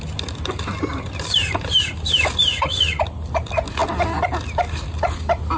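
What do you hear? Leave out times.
Chickens clucking as they crowd in to feed.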